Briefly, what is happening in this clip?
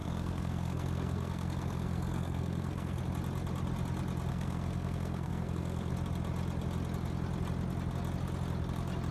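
Small old tractor's engine running steadily at an even speed as it drives along, with no change in pitch.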